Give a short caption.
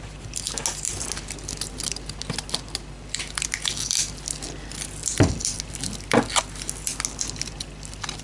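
Clear adhesive tape being pulled off its roll and wound around a bundle of thin wire stems.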